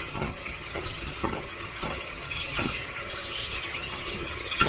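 Garlic cloves deep-frying in sesame oil in a small saucepan, close to done: a steady sizzle of bubbling oil with scattered light clicks as wooden chopsticks turn the cloves against the pot.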